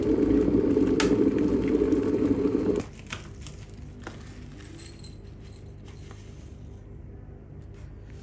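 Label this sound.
kettle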